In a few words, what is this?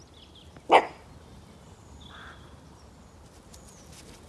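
animal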